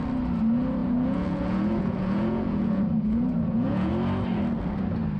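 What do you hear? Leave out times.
The 5.3-litre LS V8 (LM7) in a Mazda FC RX7 revving up and down over and over under throttle while drifting, heard from inside the cabin.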